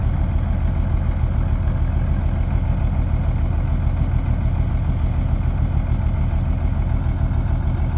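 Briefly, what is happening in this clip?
Ford truck engine idling steadily while it drives the hydraulic hoist that raises the dump box.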